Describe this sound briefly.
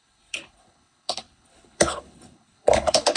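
Irregular light clicks and taps of hands handling a crocheted flower on a wire stem while wrapping yarn around it, close to the microphone. The taps come singly or in short clusters.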